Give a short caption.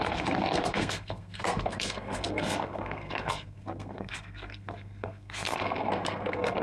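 A Bengal cat clawing and pawing at a corrugated-cardboard scratch pad and its plastic ball-track toy: two bursts of scratchy raking.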